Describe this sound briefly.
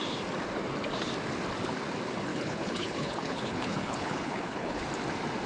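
Shallow, clear river flowing over a stony bed close by: a steady noise of running water.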